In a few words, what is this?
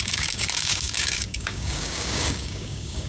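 plastic packaging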